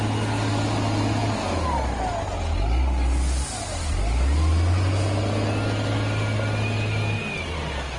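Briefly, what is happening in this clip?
Hindustan 2021D wheel loader's diesel engine running hard while it works. Its pitch drops and climbs back several times.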